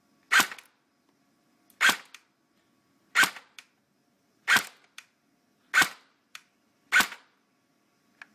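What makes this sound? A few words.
airsoft gun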